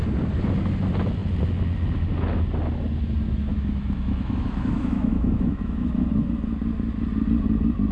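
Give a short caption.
Motorcycle engine running at road speed.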